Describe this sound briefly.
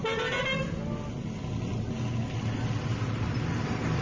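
Steady engine and road rumble from riding in a moving vehicle along a busy street.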